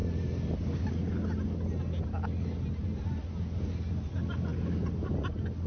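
Steady low drone of a motorboat's engine, heard from on board.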